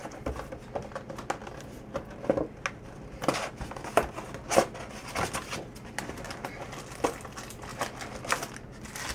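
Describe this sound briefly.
Plastic shrink-wrap crinkling and tearing as a hobby box of trading cards is unwrapped, with the cardboard box opened and its foil packs handled. It comes as a string of irregular crackles and rustles.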